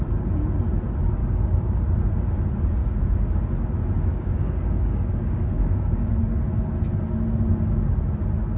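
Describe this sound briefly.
A car on the move: a steady, loud, low engine and road rumble.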